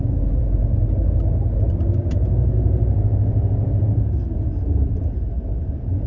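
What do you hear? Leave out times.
Concrete mixer truck's diesel engine running on the road, its note rising and falling as it works through the gears.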